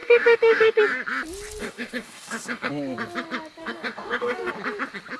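A flock of ducks and ducklings calling: a loud, fast run of repeated quacks in the first second, then many overlapping softer quacks and high peeps.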